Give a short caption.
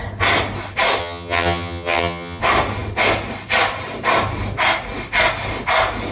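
A woman doing breath of fire.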